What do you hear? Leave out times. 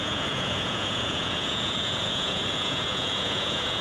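ALFA-X E956 test Shinkansen running slowly through the station.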